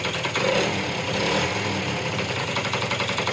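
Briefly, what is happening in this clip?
Junak 806's 50cc two-stroke scooter engine running on a newly fitted carburettor, blipped up and down repeatedly.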